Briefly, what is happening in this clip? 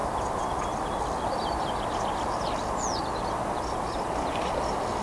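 Small birds chirping, with a few quick falling whistles, over a steady rush of jet engine noise from a Boeing 737-700 climbing away at go-around thrust.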